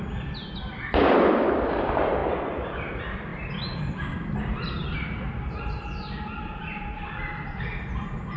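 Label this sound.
gunshot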